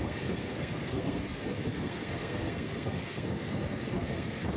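Steady wind rush over the microphone with engine and road noise from a motorcycle riding at highway speed.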